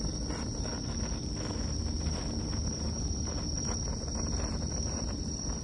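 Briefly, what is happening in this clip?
Crickets chirping in a steady, unbroken high-pitched chorus.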